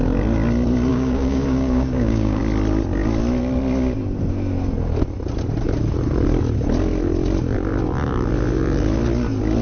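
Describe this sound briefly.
Honda 400EX sport quad's single-cylinder four-stroke engine under way, its pitch climbing and dropping over and over as the rider works the throttle and shifts. There is a heavy low rumble of wind on the helmet-camera microphone.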